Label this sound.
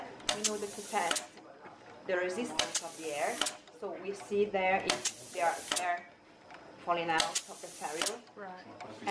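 pneumatic test rig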